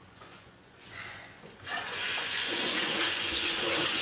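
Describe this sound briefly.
Water running from a kitchen tap into a sink.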